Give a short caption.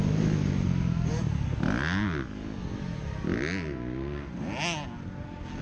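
Motocross dirt bike engines revving hard and backing off over and over as the bikes take the jumps, the pitch rising and falling with each throttle blip.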